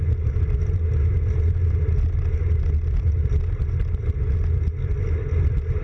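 Steady, loud low rumble of wind and road vibration on a road bike's handlebar-mounted camera while riding along an asphalt path.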